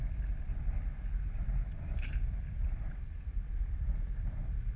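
Wind buffeting the microphone on an open boat at sea, a steady low rumble, with a short hiss about two seconds in.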